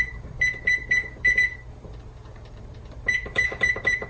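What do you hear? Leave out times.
Frigidaire electric range's touch-control panel beeping as its buttons are pressed.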